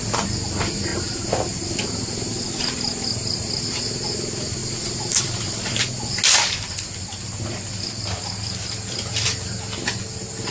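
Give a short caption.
Steady high chorus of crickets and other insects.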